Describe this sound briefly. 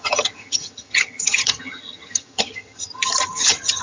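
Trading cards being handled and sorted by hand: scattered light clicks, taps and rustles of card stock.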